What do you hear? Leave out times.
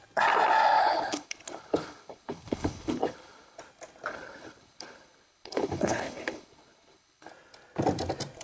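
Handling noise as a small battery and its leads are turned and pushed into a plastic battery compartment: scattered clicks and knocks of plastic.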